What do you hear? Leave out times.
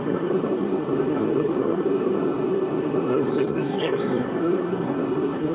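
Craftsman torpedo-style kerosene heater running: a steady roar from its burner and fan, with a faint steady whine over it.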